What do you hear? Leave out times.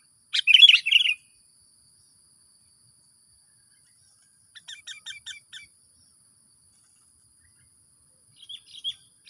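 A perched songbird used as a decoy (pikat) singing in three bursts.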